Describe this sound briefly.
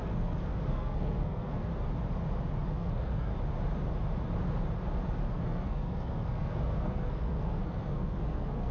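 Scania P410 truck on the move, heard from inside the cab: its engine running and road noise make a steady low rumble.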